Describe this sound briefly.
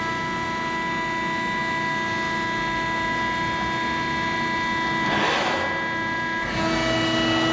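Cincinnati CNC hydraulic press brake running.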